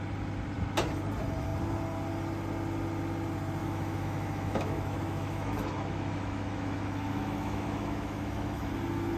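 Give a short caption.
Yanmar B27 mini excavator's three-cylinder Yanmar 3TNE82A diesel running steadily while the boom, arm and bucket are worked hydraulically. The engine note shifts in pitch and strength as the hydraulics take load, with a few sharp knocks.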